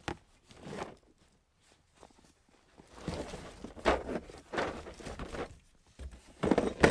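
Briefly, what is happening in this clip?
Irregular thuds, knocks and rattling as a pickup's rear bench seat is worked loose and lifted out of the cab.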